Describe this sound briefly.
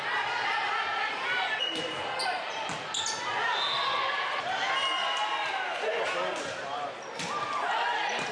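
Indoor volleyball play echoing in a large gym: sharp slaps of the ball being hit, mixed with players calling and shouting.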